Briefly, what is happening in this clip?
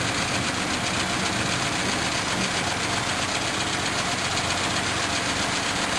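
The miniature locomotive's diesel engine runs under load, heard close up from the train while it moves, as a loud, steady mix of engine rumble and rushing noise.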